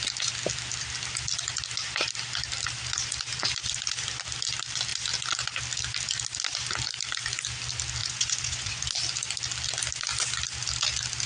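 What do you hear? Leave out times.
Wood bonfire of scrap lumber burning, crackling and popping rapidly and irregularly over a steady hiss.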